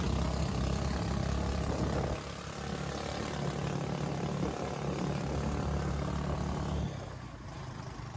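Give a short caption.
Small motorcycle engine of a Philippine tricycle running on the move, heard from inside the sidecar with road and wind noise.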